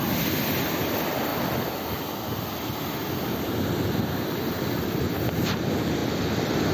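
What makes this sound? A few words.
ocean waves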